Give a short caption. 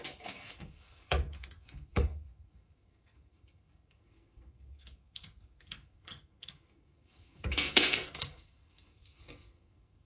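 Scattered small clicks, taps and scrapes of a hand tool and metal screws on an Air Arms TX200 air rifle's wooden stock as the trigger guard is unscrewed.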